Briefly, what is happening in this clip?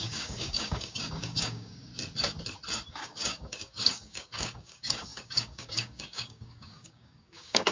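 Long hand file rasping back and forth over a small piece clamped in a bench vise, in repeated steady strokes.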